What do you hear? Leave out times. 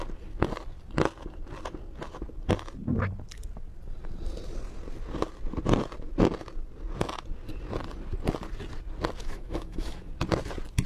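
Shaved ice crunching close to a lapel mic: a metal spoon stirring and scraping through matcha-dusted shaved ice in a plastic tub, mixed with ice being chewed, in a dense run of sharp crackles.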